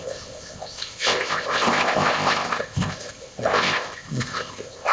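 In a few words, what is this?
rowboat oar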